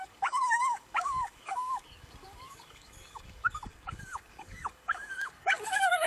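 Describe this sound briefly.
Small dog whining repeatedly in short, high, wavering calls.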